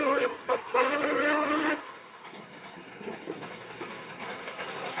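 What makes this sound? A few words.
steam locomotive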